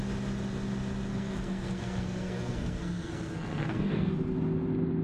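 Snowmobile engines running steadily along a trail, with a change in engine note about three and a half seconds in.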